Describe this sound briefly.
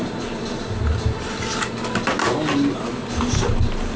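Light handling noise of a plastic graded-card slab being slid out of its cardboard sleeve: soft rustles and scattered small clicks.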